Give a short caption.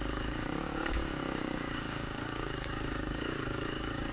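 Small trail-bike motorcycle engine running steadily under way.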